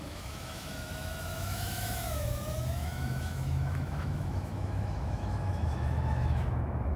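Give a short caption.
FPV racing quadcopter's motors and propellers whining in flight.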